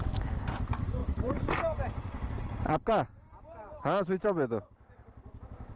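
Motorcycle engine idling with a steady low, fast thump, fading about halfway through, while men's voices and laughter break in over it.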